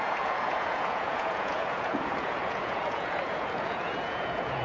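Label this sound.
crowd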